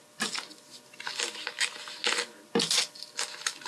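Paper card and packaging being handled and put back into a package: light rustling with a few scattered soft taps and clicks, the loudest a little before three seconds in.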